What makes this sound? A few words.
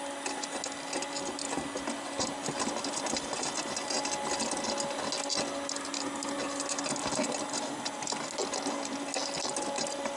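crabs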